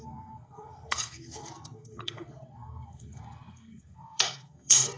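A spoon scraping and clinking on a steel plate as chopped onion is pushed off into a bowl of whisked curd: a few sharp clinks, the two loudest about half a second apart near the end, over a low steady hum.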